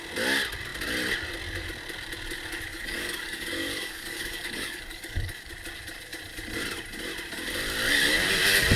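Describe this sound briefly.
Dirt bike engine running along a rough trail, revving up a few times.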